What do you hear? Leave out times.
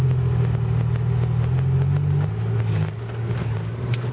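Mitsubishi Pajero's engine heard from inside the cabin, driving along a soft sand track.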